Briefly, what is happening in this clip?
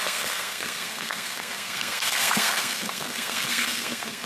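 Seawater rushing and splashing over a rocky shore, a steady rush of noise.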